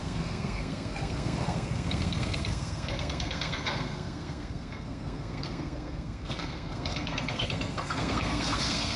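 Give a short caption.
Diesel engines of an excavator and a backhoe loader running steadily while they demolish a concrete building, with repeated sharp crashes and knocks of breaking concrete and metal.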